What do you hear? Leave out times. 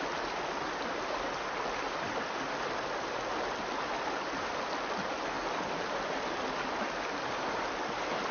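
Shallow river water flowing steadily over a rocky bed, an even rushing babble with no distinct splashes.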